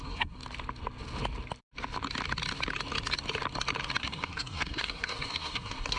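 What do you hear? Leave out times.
A small wooden boat's engine running steadily as the boat drives through rough, stormy sea, under a heavy rush of wind and water noise.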